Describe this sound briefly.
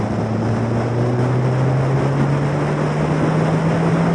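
The 1.6-litre Ford Duratec four-cylinder engine of a Formula Silverstone single-seater running under load. Its note rises slowly and steadily as the car accelerates.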